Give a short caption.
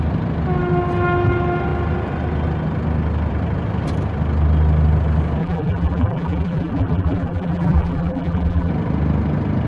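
Engine of the parasail tow vehicle running steadily.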